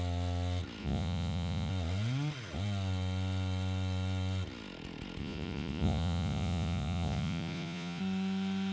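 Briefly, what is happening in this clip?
Two-stroke Stihl chainsaw fitted with a water-feed hose for cutting concrete: after a few light clicks of handling.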